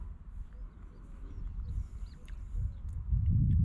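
Wind rumbling on the microphone, louder near the end, with a few faint high chirps.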